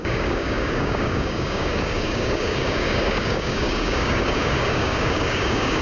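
Strong wind buffeting the microphone over surf breaking and whitewater washing around the angler's legs. It steps up suddenly a moment in, then stays steady and loud.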